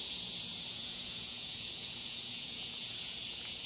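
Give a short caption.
Chorus of cicadas shrilling in the trees: a steady, unbroken high-pitched hiss, really intense.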